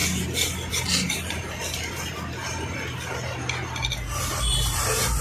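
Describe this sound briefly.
Steel hand tools scraping and clicking against the cast-iron front plate of a Mahindra 265 DI tractor engine, in irregular rasping strokes, over a low steady hum.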